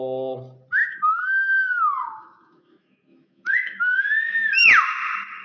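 Nias hill myna giving two loud whistles: the first, about half a second in, rises, holds and slides down; the second rises and holds, then sweeps sharply upward into a harsh screech that fades away.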